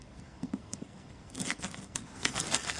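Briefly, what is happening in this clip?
Plastic stretch wrap crinkling and tearing as it is cut and pulled off a large cardboard shipping box, with scattered sharp clicks and rustles.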